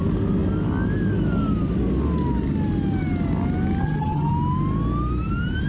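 Police siren wailing, slowly rising and falling in pitch, with high points about a second in and near the end. Under it is a loud, steady low rumble.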